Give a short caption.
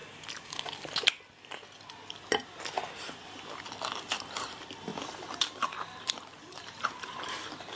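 Close-miked biting and chewing of fried chicken wings by two people: many small crunches, clicks and wet mouth sounds all through.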